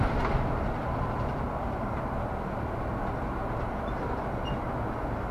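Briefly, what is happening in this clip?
Solaris Urbino 18 articulated city bus driving, a steady engine and road rumble.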